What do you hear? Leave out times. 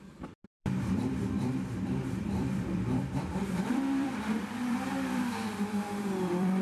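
Ford rally cars' engines (a Focus, a Mk2 Escort, a Fiesta), heard one after another in separate cuts. Each holds a steady idle and is blipped on the throttle, so the engine note swings up and down.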